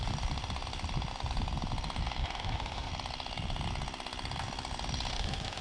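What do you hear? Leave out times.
Chainsaw running while an ash tree is felled.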